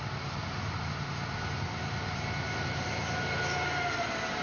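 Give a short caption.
Florida East Coast Railway freight train's GE ES44C4 diesel locomotives approaching and passing.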